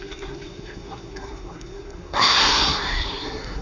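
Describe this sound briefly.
A swimmer's breathing and gasps with pool water splashing close to the camera, over a steady hum.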